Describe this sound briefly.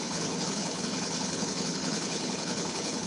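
Model Stirling-engine helicopter running steadily, its pistons, crank linkage and spinning main rotor making a continuous fast mechanical whir.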